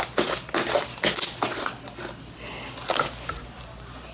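Purple slime squeezed and stretched by hand, giving wet clicks and pops: a quick run of them in the first two seconds and one more about three seconds in.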